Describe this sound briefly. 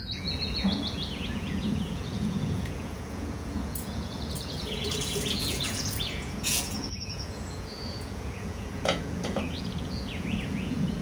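Pan of water boiling with a steady low bubbling, with a few sharp clicks and knocks of cookware.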